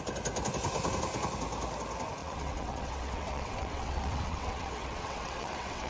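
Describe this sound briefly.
Aster gauge 1 live-steam B1 locomotive running with its coaches: rapid exhaust beats and wheels on the rails, getting louder as it approaches.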